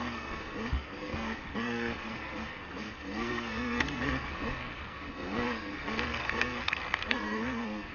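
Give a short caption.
2005 Yamaha YZ125's single-cylinder two-stroke engine revving up and down, its pitch rising and falling with each twist of the throttle as the bike is ridden, with a few sharp knocks along the way.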